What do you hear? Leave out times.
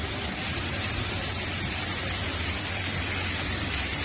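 Heavy rain pouring steadily onto a street covered in hail and running water: a dense, even hiss with a low rumble underneath.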